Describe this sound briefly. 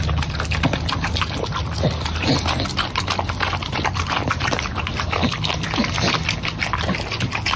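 Two Staffordshire Bull Terriers licking and slurping raw food off rubber LickiMat lick mats: a steady, continuous run of wet licks and smacks.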